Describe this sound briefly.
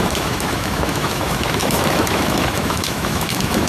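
Debris-laden flash flood front: a mass of logs and branches pushed down a dry wash, crackling and clacking with scattered sharp snaps of wood over a steady rush.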